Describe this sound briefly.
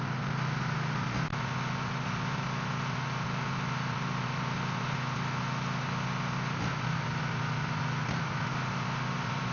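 4 GPM gas-engine pressure washer running steadily while water sprays from the wand onto house siding.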